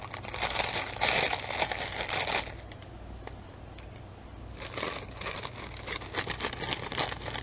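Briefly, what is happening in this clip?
Plastic bag of cornbread muffin mix crinkling as it is handled and squeezed.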